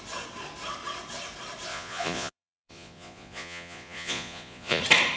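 Hacksaw cutting back and forth through a printed circuit board with a massive copper heat sink, held in a vise: repeated rasping strokes. The sound drops out completely for a moment about two seconds in, and the strokes are strongest near the end.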